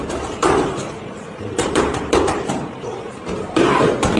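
A child's punches landing on boxing pads held by an adult: a run of sharp slaps at an uneven pace, some in quick pairs.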